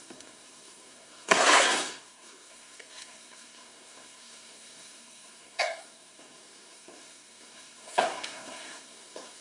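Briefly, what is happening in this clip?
Dishes and kitchenware being handled and set down.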